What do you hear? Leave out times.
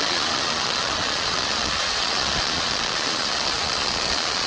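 Ouzoud waterfalls: a steady rush of falling water with no break or change.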